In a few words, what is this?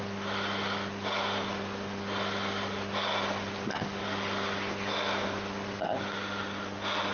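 breathing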